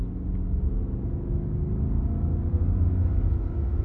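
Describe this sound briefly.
Ford F-150's 5.0L V8 breathing through an S&B cold air intake, heard from inside the cab while driving.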